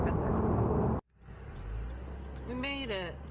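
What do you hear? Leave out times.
Road noise inside a moving car's cabin: a steady low rumble of engine and tyres.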